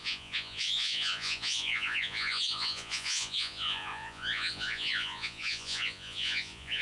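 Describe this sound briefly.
Budgerigars chattering: a continuous stream of quick, scratchy chirps and warbles.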